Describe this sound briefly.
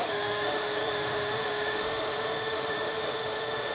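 12-volt portable electric transfer pump running steadily with a whine, pumping new automatic transmission fluid into the transmission.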